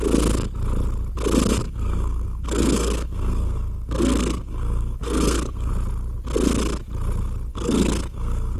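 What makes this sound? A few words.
cat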